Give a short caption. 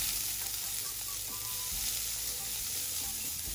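Diced onion sizzling steadily in hot oil in a frying pan, stirred around with tongs as it starts to sauté.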